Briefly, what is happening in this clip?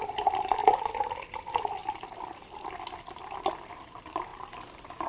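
Pomegranate sikhye poured in a thin stream from a plastic bottle into a glass mug.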